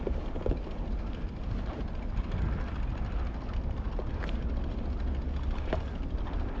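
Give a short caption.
Riding a bicycle: a steady low rumble of wind on the microphone and tyres on the path, with a few sharp clicks and rattles from the bike scattered through.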